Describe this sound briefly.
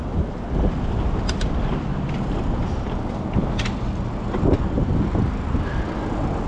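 Bicycle riding on a rough concrete bridge deck: steady wind rush on the microphone and tyre rumble, with a few sharp clicks and rattles from the bike.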